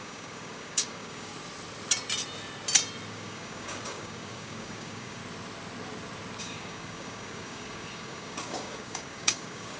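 Long metal spatula stirring food in a black iron karahi, clinking sharply against the pan about half a dozen times, most in the first three seconds and twice near the end, over a steady background noise.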